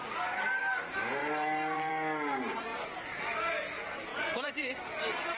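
A cow moos once in the middle, a single call of about a second and a half that rises and then falls in pitch, over faint talk in the background.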